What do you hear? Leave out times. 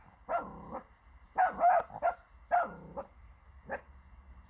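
Four-month-old pomsky puppy barking in irregular clusters of short, high barks and yips.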